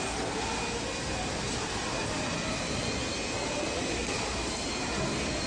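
Steady machinery drone, an even whooshing noise with a thin high whine running through it and a few faint clatters.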